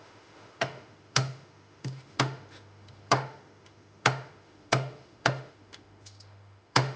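A heavy knife chopping through a coral grouper's head and bones: about ten sharp chops, one or two a second, with a pause of about a second near the end.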